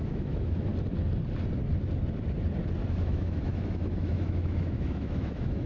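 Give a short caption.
Steady wind rumble on the microphone, over the low drone of M3 amphibious bridging vehicles running on the river and water washing against the bank.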